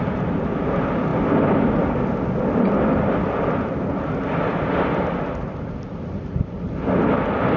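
Cumbre Vieja volcano erupting: a continuous rumble that swells in repeated surges every second or two, easing briefly a little past the middle before building again.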